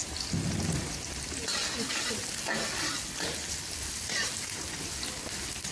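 Chopped shallots sizzling in oil in an aluminium wok, stirred with a metal spatula that clinks sharply against the pan several times.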